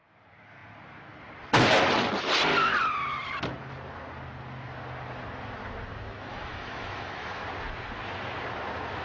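A sudden loud burst of car tyres screeching, the screech falling in pitch, for about two seconds, then steady road traffic noise.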